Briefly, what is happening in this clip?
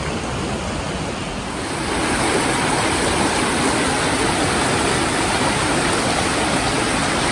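Steady rush of a shallow rocky creek running over stones.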